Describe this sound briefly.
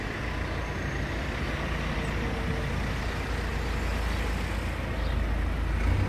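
Street traffic.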